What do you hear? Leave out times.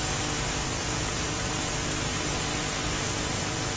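Steady hiss with a low electrical hum beneath it and no other sound: the background noise of an old videotape recording.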